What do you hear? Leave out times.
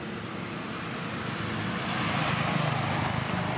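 A motor vehicle passing by.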